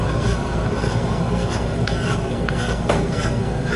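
Short, light strokes of a flat hand file scraping a briar pipe shank at an uneven pace, with one sharper tick about three seconds in. The file is taking down a tiny ridge so the shank sits flush with the stem.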